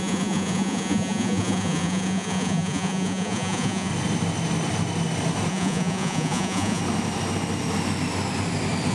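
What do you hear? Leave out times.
The 1969 Plymouth Barracuda race car's wheels and drivetrain spin down on a chassis dyno after a full-power pull. Several high whines fall slowly in pitch.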